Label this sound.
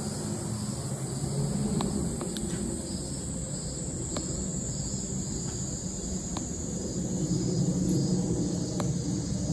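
insect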